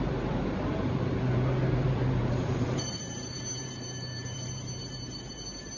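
A Beijing Subway Line 5 train stands at the platform with a steady rumble and low hum. About halfway through, the sound changes abruptly to a quieter one with several thin, steady high tones.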